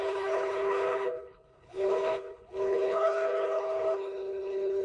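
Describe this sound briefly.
Steam locomotive whistle, several tones sounding together, blown in the grade-crossing pattern of two long blasts, a short and a long.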